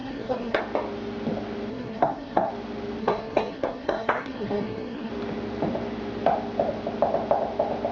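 A wooden spoon knocks and scrapes against glass mixing bowls as beaten eggs are scraped out and folded into béchamel sauce. The knocks are irregular, with a quick run of stirring taps near the end, over a steady background hum.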